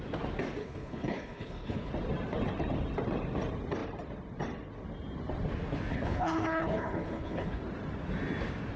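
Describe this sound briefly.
Express train coaches rolling past at departure speed, their wheels clattering over rail joints with a steady rumble and many sharp clicks.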